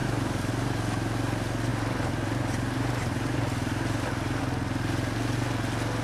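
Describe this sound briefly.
A small off-road vehicle engine runs steadily while riding.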